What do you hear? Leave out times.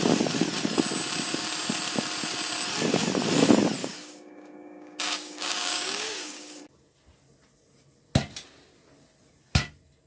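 Electric whisk beating cream.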